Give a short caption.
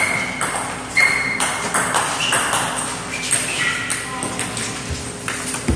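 Table tennis rally.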